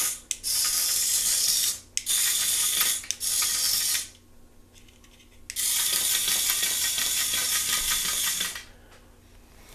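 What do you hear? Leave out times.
Small battery-powered gear motor of a remote-controlled toy larva whirring and clicking as it crawls.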